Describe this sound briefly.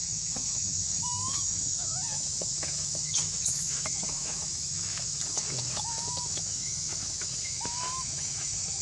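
Outdoor ambience: a steady high hiss runs throughout.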